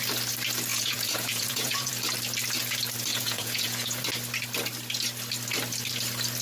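Pork hock deep-frying in hot oil: a steady sizzle with frequent small pops and crackles as the skin crisps. The burner is already off, so it is frying on the oil's own heat.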